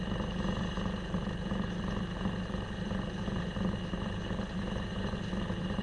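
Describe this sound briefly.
Diesel engine powering a circle sawmill, running steadily at an even speed with no cut being made.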